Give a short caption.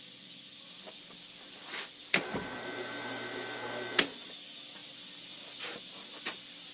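Small metal clicks and knocks of tools being handled on a milling machine table and vise while a dial indicator is set up, over a faint steady hiss.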